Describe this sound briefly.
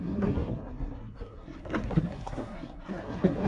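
Choppy water slapping against the hull of a small fishing boat as it rocks in the swell, in uneven surges with occasional knocks, and wind buffeting the microphone.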